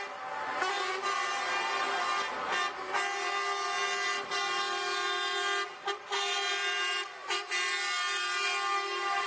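Truck air horns sounding one long, loud, steady blast after another, broken only by a few short gaps, as lorries pass in a convoy.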